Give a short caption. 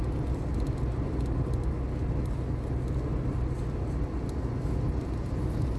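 Road and engine noise heard from inside a moving car at highway speed, a steady low rumble.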